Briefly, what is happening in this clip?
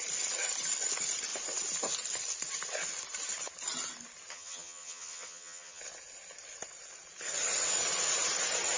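Food frying in a cooking pan.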